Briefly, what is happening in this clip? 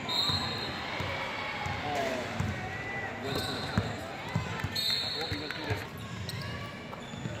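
A basketball bouncing on a hardwood gym floor during play, with sneakers squeaking now and then and voices of players and spectators in a large gym.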